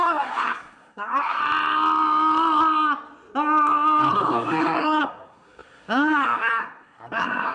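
A man wailing in a series of long, loud cries, each held at one pitch and dropping away at the end, with short gaps between.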